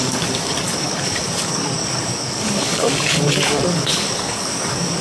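Steady high-pitched drone of insects in the trees, with a few short clicks around three and a half to four seconds in.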